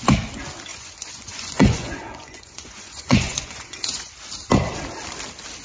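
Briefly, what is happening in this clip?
Felling axe chopping into the trunk of a dead, partly rotten oak.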